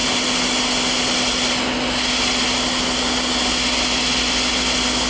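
Hot air rework station blowing: a steady hiss of airflow with a constant low hum.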